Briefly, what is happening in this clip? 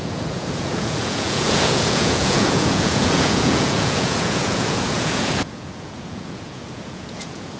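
Sea swell surging in against a rock ledge.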